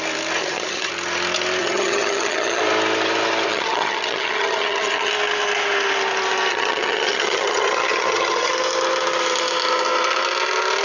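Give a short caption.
Kawasaki KZ drag bike's inline-four engine running at low revs, heard from right beside the engine.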